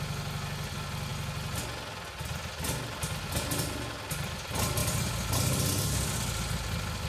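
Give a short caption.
Freshly rebuilt Kohler Magnum M18 air-cooled twin-cylinder engine running with its carburettor not yet tuned. Its speed changes as the throttle is worked by hand.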